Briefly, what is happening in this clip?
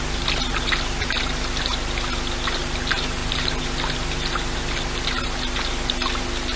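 Male lion lapping water with his tongue: a fast, uneven run of small wet laps and splashes.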